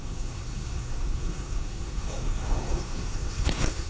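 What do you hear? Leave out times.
Spotted doves scuffling on the ground.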